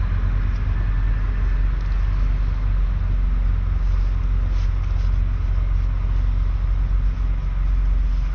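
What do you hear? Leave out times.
Steady low hum of an idling vehicle engine, with light metallic clinks now and then as steel tire chain and a chain repair tool are handled.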